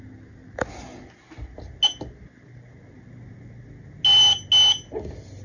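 Cookshack IQ5 smoker controller beeping as its keys are pressed: a light tap, a short beep about two seconds in, then two louder, longer beeps in quick succession a little after four seconds.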